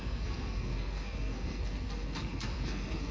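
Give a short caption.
A diesel-led passenger train passing.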